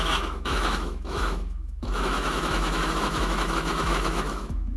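Countertop blender running at speed, its blades churning milk, yogurt, oats and frozen banana chunks into a thick smoothie. The motor noise breaks off briefly twice and stops near the end.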